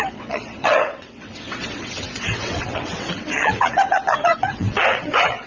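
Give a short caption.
Siberian husky barking and yipping in short separate bursts.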